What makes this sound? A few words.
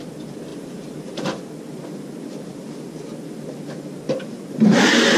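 hand sanding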